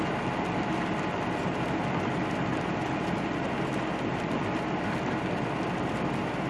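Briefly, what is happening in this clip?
Steady in-cab running noise of a semi truck on the move: the diesel engine's steady hum under the hiss of tyres on wet pavement.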